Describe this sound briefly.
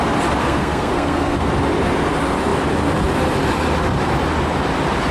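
Steady rumble of road traffic mixed with a Tangara electric suburban train running in toward the station.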